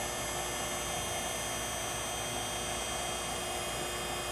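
Okamoto ACC-16.32DX surface grinder's hydraulic pump running with the grinding spindle off: a steady hum with several fixed tones.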